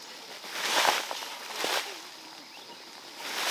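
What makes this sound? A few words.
water splash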